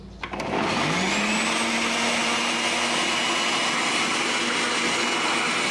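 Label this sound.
blender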